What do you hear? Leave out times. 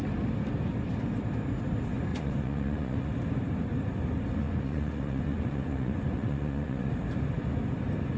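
Steady cabin noise of an Airbus A320 climbing out: a deep, even rumble from its two IAE V2500 turbofan engines and the airflow over the fuselage, heard from inside the cabin beside the wing.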